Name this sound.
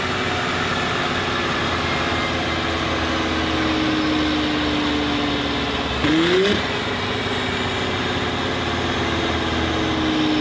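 car exhaust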